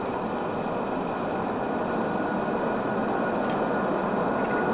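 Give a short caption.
Boeing 747 jet engines running, growing slowly louder as the aircraft nears, a steady high whine over the engine rumble.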